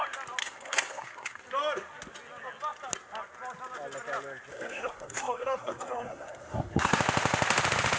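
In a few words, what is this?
machine gun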